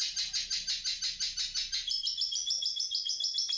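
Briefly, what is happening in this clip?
Long-tailed shrike (cendet) singing: a loud, varied string of quick, high chirps and whistled notes, turning late on into a fast, even chatter of rapidly repeated notes.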